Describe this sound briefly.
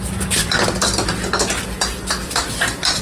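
Scattered light taps and clicks of a pug scrambling after a tennis ball on a concrete floor.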